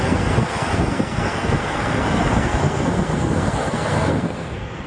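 Wind buffeting the microphone, with the low rumble of farm tractors driving across the sand. The hiss thins out about four seconds in.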